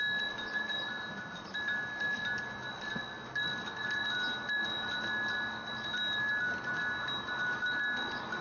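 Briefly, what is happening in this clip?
Metal bells on grazing livestock ringing on and on, several clear tones holding with brief gaps.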